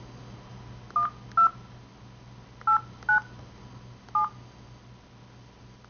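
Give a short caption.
Touch-tone telephone keypad being dialed: ten short key-press tones at an uneven typing pace, each a two-note beep, over a faint low hum.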